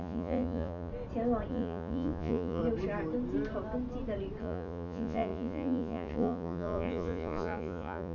Chaoyang, Pekin, Chiny - Underground railway to national airport
Underground railway transport from national to international airport